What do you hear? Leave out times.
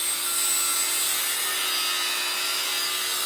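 Angle grinder running steadily under load, its abrasive disc grinding the steel of a narrowboat's handrail and throwing sparks: a motor whine over the rushing scrape of disc on metal, dressing back the welds.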